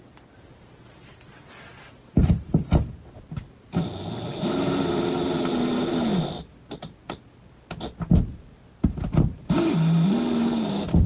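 Drill driving a metal drywall anchor into drywall: sharp knocks and clicks, then the drill's motor running for a little under three seconds and slowing as it stops. After more knocks, a second, shorter run of the drill.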